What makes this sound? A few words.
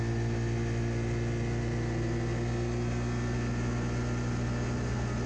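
UTV engine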